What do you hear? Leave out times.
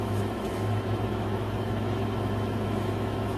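Steady low mechanical hum with several fixed tones, like a motor or appliance running.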